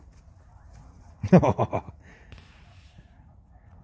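Brief human laughter about one and a half seconds in, standing out against faint outdoor background.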